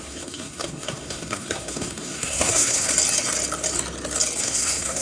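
Wire whisk beating a thick paste of flour, sugar and part of the milk in a stainless steel pot: a fast run of clicks and scrapes of wire on metal. This is the first mixing of a lump-free muhallebi base. The whisking gets louder about halfway through and stops sharply at the end.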